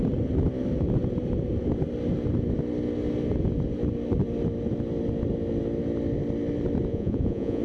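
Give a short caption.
Motorcycle engine running at a steady cruising pace, heard from the rider's own bike, with wind rumbling on the microphone.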